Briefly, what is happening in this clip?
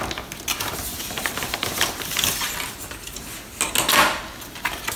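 Clear plastic bag crinkling and rustling as hands unpack laminated card discs, with irregular sharp clicks and taps of the cards being handled and set down on a table.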